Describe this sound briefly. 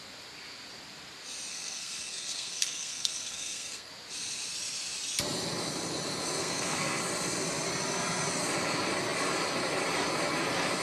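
Handheld butane torch on a small gas canister.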